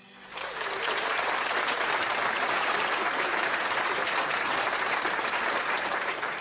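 Applause from a crowd: dense clapping that starts about half a second in, holds steady, then fades near the end.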